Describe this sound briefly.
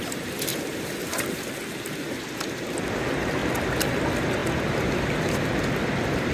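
Shallow river running over a gravel and cobble bed, a steady rush of water.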